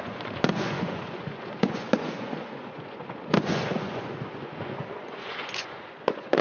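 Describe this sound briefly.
Fireworks display.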